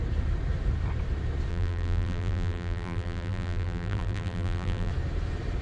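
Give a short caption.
Audi A6 C5 2.8 quattro driving over a snowy dirt track, heard from a camera on its bonnet: a steady low rumble of the 2.8-litre V6 and the tyres.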